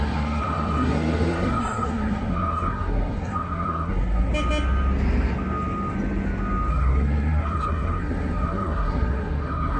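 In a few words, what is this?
backup alarm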